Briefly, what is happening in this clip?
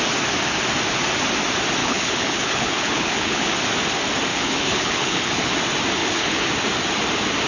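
Multnomah Falls: a steady, even rush of falling water.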